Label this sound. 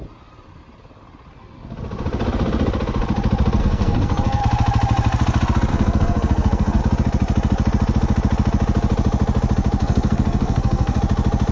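motorcycle engine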